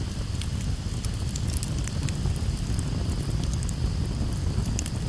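Campfire crackling, with sharp irregular pops and snaps over a steady low rumble.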